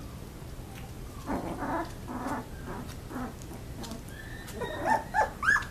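Eighteen-day-old Labrador Retriever puppies whimpering: a few short, rough cries about one and a half seconds in, then a quick run of high-pitched squeals near the end, the loudest part.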